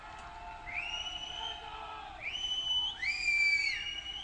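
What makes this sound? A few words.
whistle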